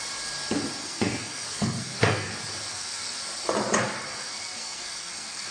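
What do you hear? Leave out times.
Handheld hot-air plastic welding gun blowing steadily: a hiss with a thin high whine.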